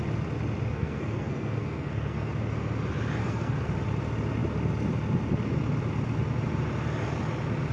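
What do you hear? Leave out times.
Road traffic heard from close behind a loaded sand dump truck: a steady engine drone with wind and tyre noise. Several vehicles swish past.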